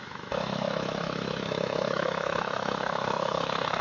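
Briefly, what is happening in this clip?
Airbus H145 D3 helicopter's twin Arriel 2E turboshaft engines and five-bladed rotor running on the ground at flight idle and above, a steady turbine and rotor noise.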